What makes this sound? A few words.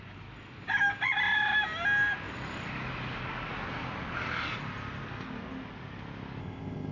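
rooster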